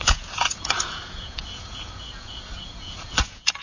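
Two hard blows of an axe-sledgehammer striking a Casio fx-115ES Plus calculator, about three seconds apart, each followed by a few lighter clicks. The blows are smashing the calculator.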